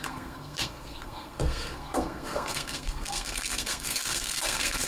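A black foil card pouch crinkling and crackling as it is handled and opened. A few separate sharp clicks come in the first two seconds, then the crinkling grows denser.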